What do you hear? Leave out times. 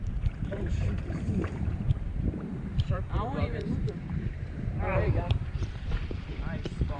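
Steady low rumble of wind on the camera microphone, with water sloshing and splashing against shoreline rocks as a caught fish is grabbed from the water by hand.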